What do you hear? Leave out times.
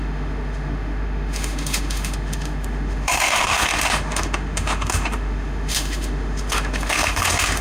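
Plastic pens clattering and clicking against each other and against clear plastic trays as they are handled and sorted, in irregular bursts of rapid clicks with short pauses between. A low steady hum runs underneath.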